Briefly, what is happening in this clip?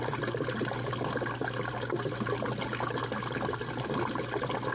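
Jenn-Air dishwasher late in its Quick Wash cycle: water splashing and trickling inside the tub over a steady low pump hum.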